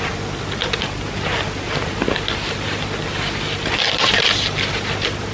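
Clothes on plastic hangers being handled: scattered light clicks and rustles, with a louder cluster of clacks a little past the middle.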